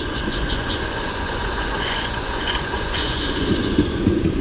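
Roundhouse 'Billy' live-steam garden-railway locomotive running past: a fast, even chuff of steam exhaust that fades away, then a few clicks of wheels over the track near the end.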